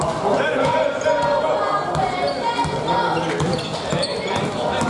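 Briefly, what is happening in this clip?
Basketball being dribbled on a sports hall floor, repeated bounces during youth game play, with players' and spectators' voices in the hall.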